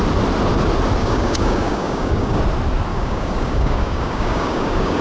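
Sea surf breaking and washing over rocks, with strong wind buffeting the microphone in a low rumble. A single sharp click sounds a little under one and a half seconds in.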